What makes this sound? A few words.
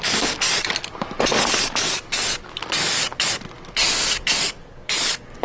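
spray paint can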